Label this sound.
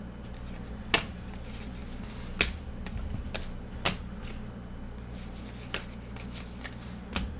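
trading cards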